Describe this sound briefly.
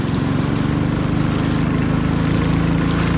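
Long-tail boat engine running steadily under way, with water rushing past the hull.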